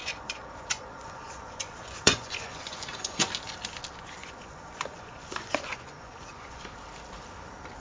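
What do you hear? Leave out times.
Scattered clicks and light clatter of cables and plugs being handled on a workbench.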